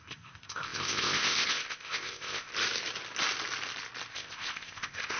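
Clear plastic zip-top bag crinkling and crackling irregularly as it is handled with the super glue tube inside, starting after a quieter first moment.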